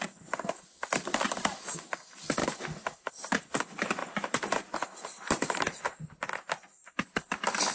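Fireworks going off: a dense, irregular run of bangs and crackles from bursting aerial shells, with a brief lull about seven seconds in.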